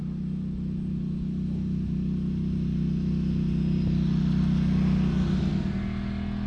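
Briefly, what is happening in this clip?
A motor vehicle's engine passing by.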